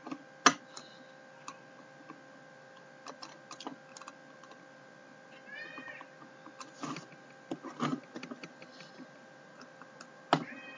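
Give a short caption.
Scattered computer mouse clicks over a faint, steady electrical whine.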